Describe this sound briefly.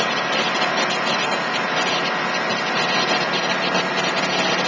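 Aerial ladder fire truck's engine running at a steady idle, keeping the ladder's hydraulics powered while the bucket is raised.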